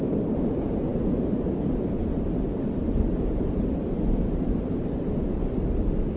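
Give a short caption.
A steady, low rushing noise drone, like wind or distant surf.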